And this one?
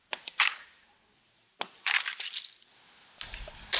Sound effects > Natural elements and explosions
light falling cone on leaves
Dropped cone on the leaves. Location: Poland Time: November 2025 Recorder: Zoom H6 - XYH-6 Mic Capsule
autumn, field-recording, hit, impact, leaves, pine-cone, stereo